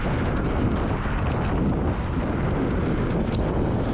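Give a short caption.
Steady rush of wind over the microphone and road noise from a Dualtron Victor electric scooter ridden at speed in traffic.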